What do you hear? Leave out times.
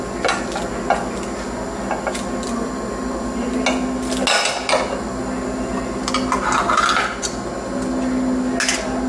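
Glass laboratory ware, a petri dish and beaker, being handled on a foil-covered bench: scattered light clinks and taps.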